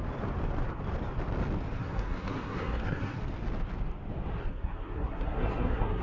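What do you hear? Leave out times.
Red Arrows BAE Hawk jets flying past in formation, a continuous jet rush, mixed with strong wind buffeting the microphone.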